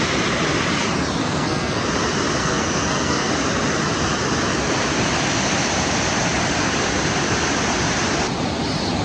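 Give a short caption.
Mountain creek cascading over rocks.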